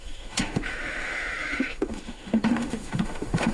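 A sheep bleats once, a long call of about a second, among scattered knocks and rattles.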